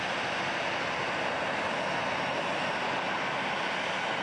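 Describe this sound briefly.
Four turbofan engines of a Boeing 747-400 freighter at takeoff power as it climbs away after lift-off, a loud, steady rumble.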